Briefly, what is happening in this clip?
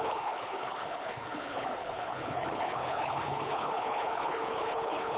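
Jigsaw running and cutting into blue foam board.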